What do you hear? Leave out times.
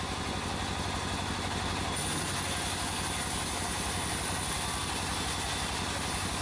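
Sawmill vertical band saw running steadily and ripping a teak log lengthwise: a constant machine drone, with a hissing cutting sound that comes and goes in long stretches and a couple of light knocks.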